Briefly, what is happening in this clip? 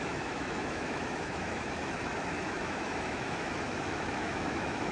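Surf breaking along a wide sandy beach, heard as a steady, even hiss with no distinct individual wave crashes.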